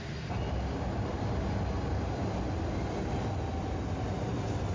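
Docklands Light Railway train pulling into the station, a steady loud rumble that grows louder about half a second in.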